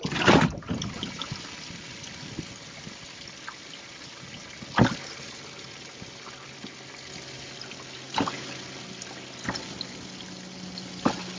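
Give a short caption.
Water pouring and trickling steadily into a boat's live well from its fill hose.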